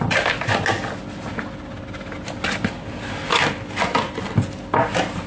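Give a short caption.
Packets of vanilla pudding powder crinkling and rustling in irregular bursts as they are torn open and shaken out over a pot.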